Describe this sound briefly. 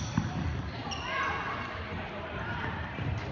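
A futsal ball being kicked and bouncing on a wooden gym floor.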